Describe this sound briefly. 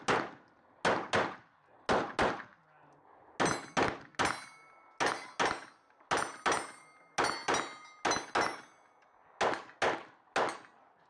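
Glock 34 9mm pistol fired rapidly, about two dozen shots mostly in quick pairs, two shots per target.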